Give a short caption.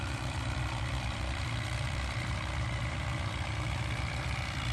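Antique tractor engine running steadily under load as it pulls a weight-transfer sled down the pulling track.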